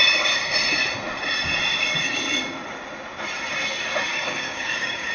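Steel wheels of a slow-rolling freight train's covered hopper cars squealing against the rails, several high, steady screeches overlapping. The squeal eases about three seconds in and then builds again.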